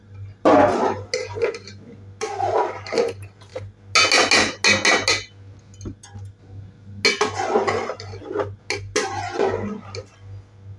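Metal spoon scraping and clinking against the side of an aluminium cooking pot as rice is added to chicken stock and stirred in for pulao. It comes in about five bursts of roughly a second each.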